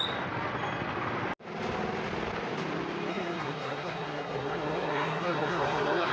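Steady street traffic noise with passing vehicle engines. It cuts out for an instant about one and a half seconds in, at an edit in the recording.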